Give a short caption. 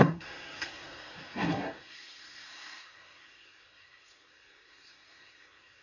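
Handling knocks as the printer's acrylic lid and build plate are set and held.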